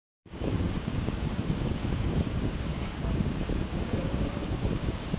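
Heavy rain falling, a dense hiss with a strong low rumble, cutting in suddenly about half a second in, with a brief break just before the end.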